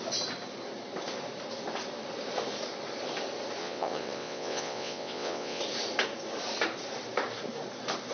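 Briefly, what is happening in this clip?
Running noise of a passenger train heard inside the carriage: a steady rumble with a low hum.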